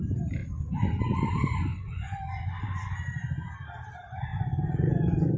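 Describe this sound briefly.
Rooster crowing.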